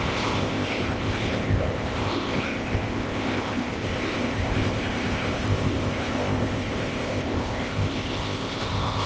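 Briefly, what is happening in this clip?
Loaded iron-ore gondola wagons rolling past on steel wheels: a steady, low rolling noise of wheels on rail that does not let up.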